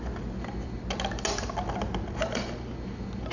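Light clicks and taps of small plywood pieces being handled as an elastic band is stretched around them, with one sharper click a little past a second in, over a faint steady hum.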